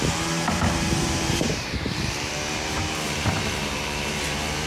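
A steady mechanical hum with a low pitched drone, with a few sharp clicks or knocks in the first two seconds.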